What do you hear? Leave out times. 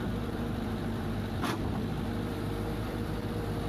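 Diesel engine of a Komatsu WB140 backhoe loader running steadily at an even speed.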